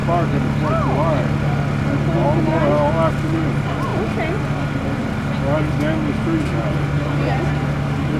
neoscenes: Farmers Market ice cream